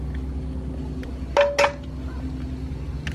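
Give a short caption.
Camp breakfast cooking in short cuts.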